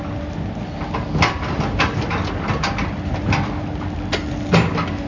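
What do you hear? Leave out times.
Komatsu PC240 excavator running with a steady engine hum while its demolition grapple tears at the building. Irregular crunches and clanks of metal and debris break in.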